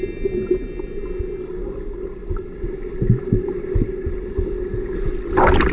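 Muffled underwater sound from a camera held under the sea: a steady low hum and rumble of moving water, with a louder rush of splashing and bubbles from a swimmer's arm stroke near the end.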